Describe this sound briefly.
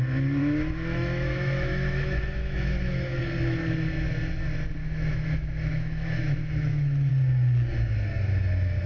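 BMW S1000R's inline-four engine heard from onboard: it pulls at steady revs.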